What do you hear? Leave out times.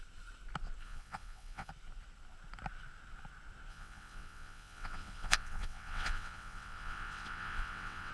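Wind buffeting a GoPro's microphone and snow scraping under edges on a run down a packed, groomed slope, with a steady low rumble and a stream of short scrapes.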